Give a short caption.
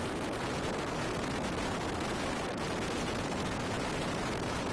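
Loud, steady wind roar buffeting the microphone in a tandem skydive's freefall.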